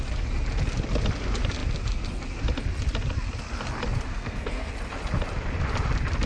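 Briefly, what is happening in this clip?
Mountain bike descending a dirt trail: tyres crackling over dirt and loose stones, with a steady rattle of the bike and heavy wind rumble on the microphone.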